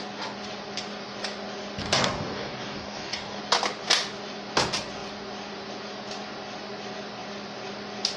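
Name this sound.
tool handling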